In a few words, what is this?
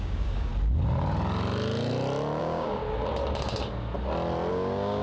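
car engine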